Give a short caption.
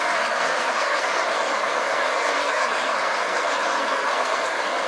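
Monkey Mania Mad Scientist fountain-and-spinner firework.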